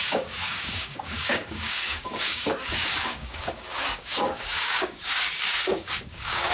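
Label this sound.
broom scrubbing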